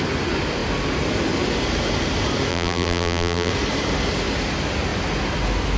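Steady background roar of an airport departure gate area, an even noise with no distinct events, a little heavier in the low end near the end.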